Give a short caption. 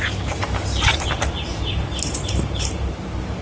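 A small bird chirping.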